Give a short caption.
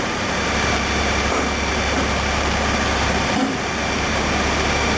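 Caterpillar D10T crawler dozer's C27 V12 diesel engine running as the machine crawls down off a lowboy trailer, with a steady high whine over the engine noise and a few knocks along the way.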